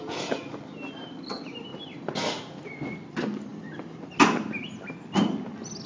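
Footsteps of someone walking on a paved lane, a step roughly every second with a louder one about four seconds in.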